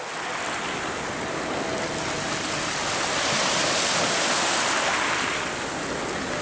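Thames river water washing in small waves over the stony foreshore, a steady rush that swells louder about three and a half seconds in and again near the end.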